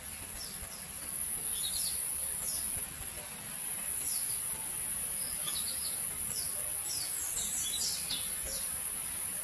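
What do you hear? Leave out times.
Outdoor ambience of many birds chirping in short repeated calls over a steady high-pitched insect drone.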